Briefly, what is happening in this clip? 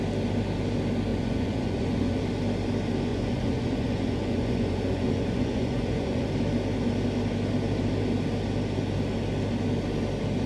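Queensland Rail electric multiple unit (Walkers-built, ASEA propulsion) running along the line, heard from inside the passenger car: a steady drone of wheels on rail and traction equipment with a low hum.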